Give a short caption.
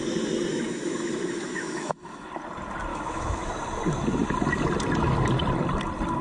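Scuba regulator breathing underwater, heard through a GoPro's waterproof housing: exhaled bubbles rumbling and gurgling in long surges.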